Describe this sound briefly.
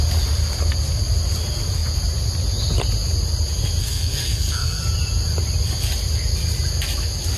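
Insects calling in a steady high-pitched chorus over a constant low rumble, with a few sharp clicks scattered through.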